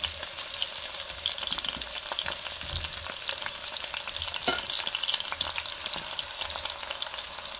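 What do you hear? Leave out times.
Quartered tomatoes and onion frying in hot olive oil in a pan: a steady sizzle crackling with many small pops of spattering oil.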